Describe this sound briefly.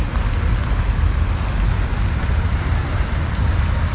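Fountain jet falling into its pond, giving a steady rushing hiss of splashing water over a low rumble.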